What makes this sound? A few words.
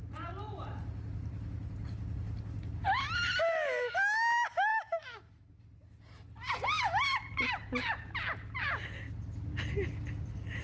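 human voice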